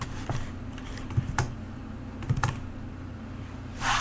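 Occasional keystrokes on a computer keyboard: a few separate taps with pauses between them. A brief, louder hiss comes near the end.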